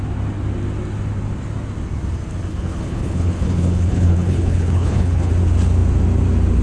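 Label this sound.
engine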